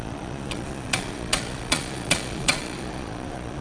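Five quick hammer blows on metal, about two to three a second, starting about a second in: the transmission's input shaft bearing being driven in far enough for its snap ring to fit.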